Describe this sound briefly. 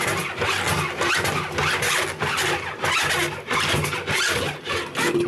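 Handheld drain snake's coiled steel cable spinning and scraping in a blocked basin drain pipe, a dense rapid rattle.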